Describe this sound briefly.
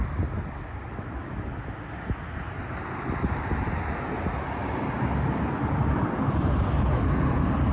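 City street traffic: vehicles passing in waves, with a couple of sharp knocks.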